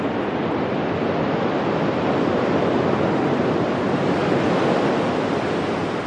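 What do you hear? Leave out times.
Ocean surf breaking and washing up a sand beach: a continuous rush that swells and eases with each wave.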